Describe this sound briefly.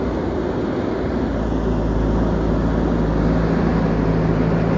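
JCB backhoe loader's diesel engine running steadily as the machine works.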